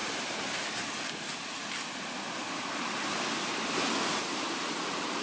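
Sea surf breaking and washing up the beach, a steady rushing hiss that swells a little about three and a half seconds in.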